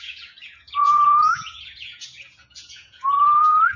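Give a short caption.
Indian ringneck parakeets calling.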